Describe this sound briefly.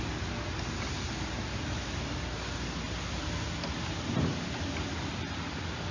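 Vacuum hold-down system of a 2020 Eastman C125 textile CNC cutting table running.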